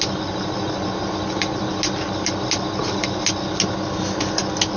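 Gerber Strata multi-plier, its spring-loaded pliers worked in the hand, giving about ten sharp, light metal clicks at irregular intervals.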